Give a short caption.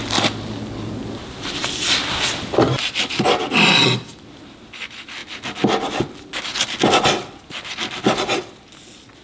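Plastic-gloved hands rustling over a sheet of dried laver (gim) as a gimbap is filled and rolled on a wooden board: a continuous crinkling, rubbing noise.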